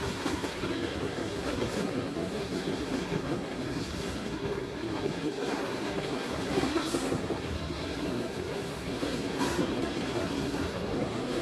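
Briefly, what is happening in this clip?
A freight train of covered hoppers and boxcars rolling past at close range: a steady rumble and rattle of wheels on rail, with the clack of wheels over rail joints now and then.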